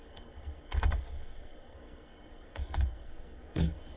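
Gloved hands handling a cardboard trading-card box: a few knocks and taps as it is gripped and turned, with a cluster about a second in and the sharpest click just before the end.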